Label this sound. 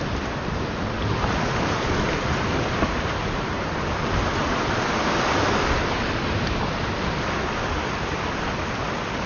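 ocean surf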